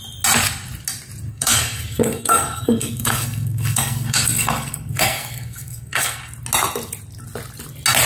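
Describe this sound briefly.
A metal spoon clinking and scraping against a stainless steel bowl while stirring chunks of raw chicken in a marinade.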